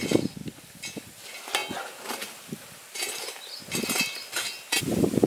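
Hot charcoal embers clinking and a metal ladle scraping as the coals are spread over the metal lid of a dum biryani pot, in irregular light clinks and scrapes. About four and a half seconds in, a louder, steady rushing noise takes over.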